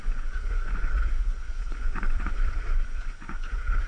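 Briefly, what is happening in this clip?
Wind rumbling on the skier's camera microphone during a downhill run, with skis scraping and hissing on packed snow through the turns. A steady thin whistle sits over the rumble.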